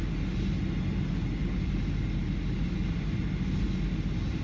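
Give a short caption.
Steady low rumble of a Boeing 737's engines and rushing air, heard from inside the passenger cabin on final approach.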